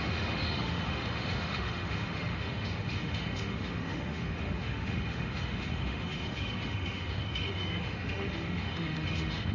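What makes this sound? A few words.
freight train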